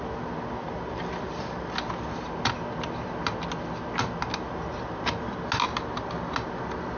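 Light, scattered plastic clicks and taps as parts of a C5 Corvette climate control unit are handled and fitted back into its plastic housing. They start about one and a half seconds in, come irregularly, and the sharpest cluster comes about five and a half seconds in.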